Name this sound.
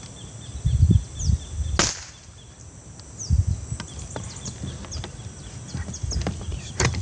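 air rifle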